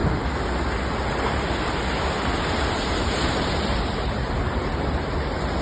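Small waves washing up a sandy beach: a steady rush of surf with no single loud crash, over a low rumble of wind on the microphone.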